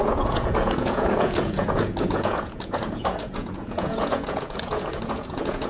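Scooter's small hard wheels rattling over cobblestones: a fast, irregular clatter of clicks over a low rolling rumble.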